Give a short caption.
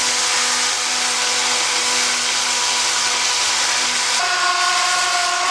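Two Turnigy 2627 4200kv brushless motors driving twin 20 mm jet drives, running in water with a steady high whine over the rush of water from the jets.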